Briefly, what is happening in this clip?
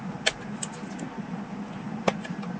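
Sprue cutters snipping plastic miniature parts off a sprue: scattered sharp clicks.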